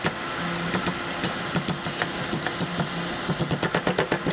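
Hammer striking the steel end of a tulip bulb auger again and again, bending it into place for tack welding. The blows are quick and uneven, speeding up to about five a second near the end, with a steady low hum underneath.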